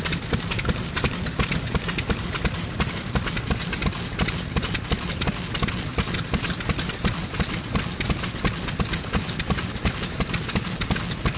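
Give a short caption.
Single-cylinder, hopper-cooled STRONG Type A 2.5 hp stationary kerosene engine running steadily, its exhaust beating in an even rhythm.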